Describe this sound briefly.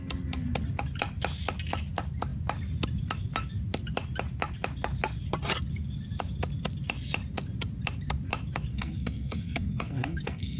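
Meat cleaver chopping on a round wooden chopping board.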